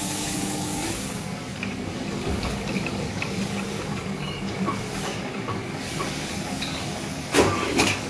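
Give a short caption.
Crankshaft grinding machine running.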